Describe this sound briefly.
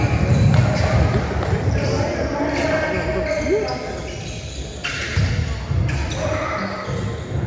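A basketball bouncing on a wooden court floor in a large sports hall during a game, mixed with the voices of players and spectators calling out.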